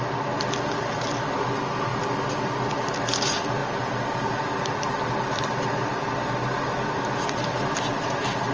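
Soft rustles and light taps of a gloved hand laying shredded ginger onto a ceramic plate, a handful of brief handling sounds with a slightly louder one a little before the middle, over a steady background hum.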